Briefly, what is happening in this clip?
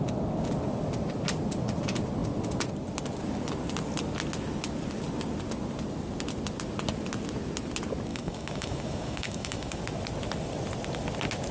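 Wood campfire crackling, with many sharp pops and snaps scattered through it.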